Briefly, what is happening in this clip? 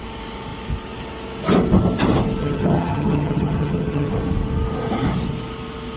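Hydraulic straw baler's motor and pump humming steadily with a constant tone.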